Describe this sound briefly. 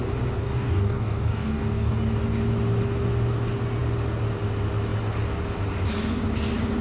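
Fire ladder truck's diesel engine idling with a steady low rumble.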